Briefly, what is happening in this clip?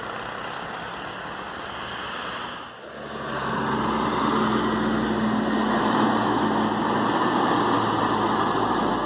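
Intercity coach's diesel engine running loudly as the bus maneuvers at low speed.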